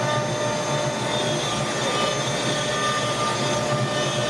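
Dust collection system running steadily, air rushing through a flexible hose with a steady machine whine over it.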